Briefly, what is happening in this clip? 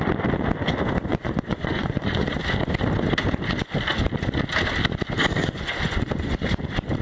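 Strong, gusty wind blowing over the microphone aboard a small sailboat: a dense, continuous rush heaviest in the low end, with the level buffeting up and down rapidly.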